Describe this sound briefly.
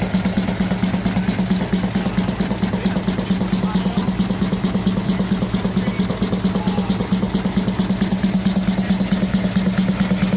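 A.D. Baker Uniflow 23-90 steam traction engine running steadily under load, belted to a threshing machine. It gives a fast, even beat over a steady low hum.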